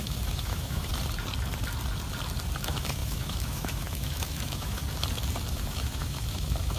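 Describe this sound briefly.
Small open wood fire crackling and hissing steadily, with frequent small pops, as fish roast on sticks over it.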